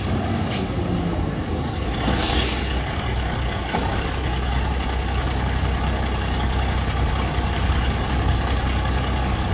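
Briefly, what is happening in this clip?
1996 Volvo WXLL garbage truck backing up.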